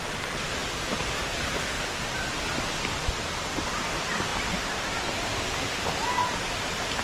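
Steady rushing noise of a waterfall.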